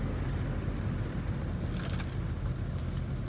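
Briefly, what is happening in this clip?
Tow truck engine running at a steady speed while its winches pull a vehicle out of a ditch.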